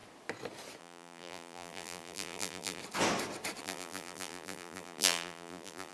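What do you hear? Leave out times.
Close-up eating sounds of a person chewing a salami pizza slice.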